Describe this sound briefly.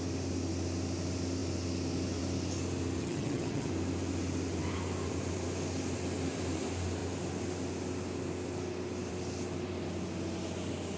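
PNR diesel train engine running with a steady loud drone and low hum.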